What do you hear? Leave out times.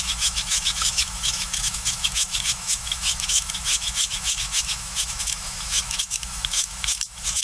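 Craft knife blade shaving the wood of a coloured pencil by hand.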